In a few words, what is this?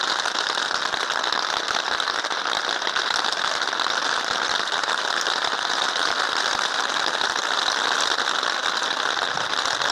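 rain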